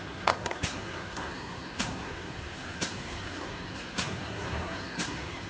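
BOPP cellophane overwrapping machine running steadily, with sharp clicks about once a second as it cycles through its wrapping strokes.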